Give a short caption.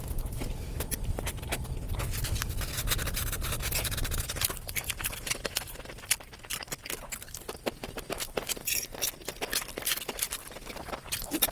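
Close-miked ASMR eating sounds: a rapid, uneven run of sharp clicks, crunches and scrapes from chewing and handling food.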